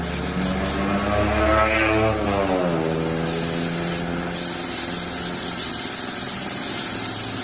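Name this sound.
air blow gun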